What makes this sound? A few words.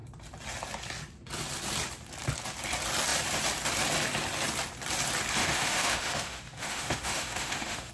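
mailer envelope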